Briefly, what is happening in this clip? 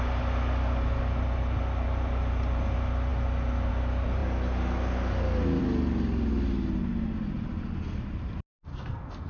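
Impact wrench run in about ten short bursts, driving the retainer bolts into a Cat 740 rock truck's wheel hub to pull the wheel up against its shims. Before that, a steady low machine drone winds down in pitch and fades out.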